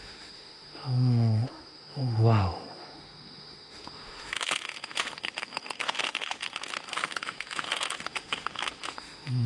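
A plastic packet of chopped nori crinkling and crackling as it is handled and shaken out over a bowl, a dense run of crackles starting about halfway through. Before it comes a man's short wordless hum, twice, and a steady high insect trill runs underneath.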